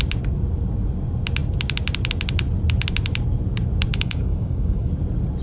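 Keypad buttons of a Baofeng UV-5R handheld radio clicking as they are pressed during front-panel programming: a few single clicks, then quick runs of several presses in the middle, over a steady low rumble.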